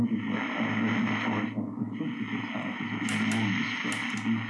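A long-wave AM broadcast of a voice coming from the Grundig 3160 valve radio's loudspeaker, thin and muffled in the narrow bandwidth of AM reception. A couple of sharp clicks come about three and four seconds in.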